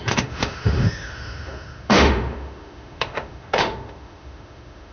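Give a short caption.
Kitchen sounds.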